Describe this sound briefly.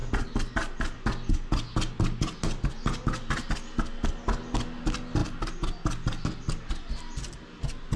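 A fork pricking rolled-out pizza dough in a metal pizza pan.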